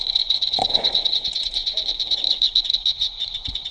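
Night chorus of calling frogs: a steady, fast-pulsing high trill.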